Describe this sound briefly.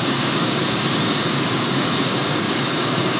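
Giant air-conditioner outdoor units running behind louvred walls: a steady rush of large fans moving air, with a faint high whine over it.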